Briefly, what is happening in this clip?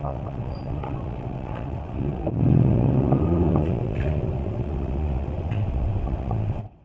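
Hands mixing and crumbling garden soil in a plastic drawer.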